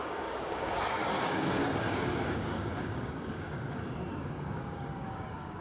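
Jet aircraft flyover: a swelling jet roar with a deep rumble that peaks about one and a half seconds in as the plane passes overhead, then slowly fades.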